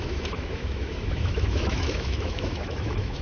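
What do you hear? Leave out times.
Wind buffeting the microphone in a low, uneven rumble, over small sea waves lapping and sloshing against shoreline rocks, now and then briefly a little louder.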